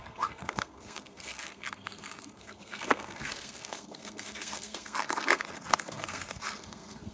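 Grey peelable coating being pulled off a car's roof and spoiler by hand: a continuous crackling and crinkling as the film lifts from the paint and bunches up, with louder tearing rasps about two and a half seconds in and again a couple of seconds later.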